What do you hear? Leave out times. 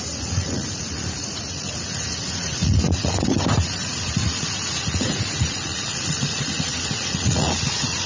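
Sel roti batter frying in hot refined oil: a steady sizzling hiss.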